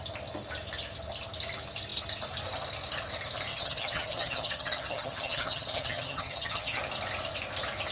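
Paneer cubes sizzling and crackling as they fry in hot mustard oil in a kadhai; the sizzle cuts off suddenly near the end.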